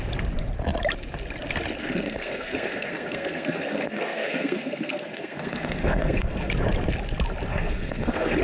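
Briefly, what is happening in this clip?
Water sound picked up through a GoPro's waterproof housing while swimming: a muffled gurgling and sloshing with scattered small clicks.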